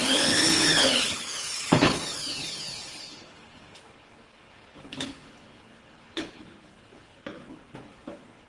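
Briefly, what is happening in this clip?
Handheld electric drill running in two short bursts at a cabinet hinge.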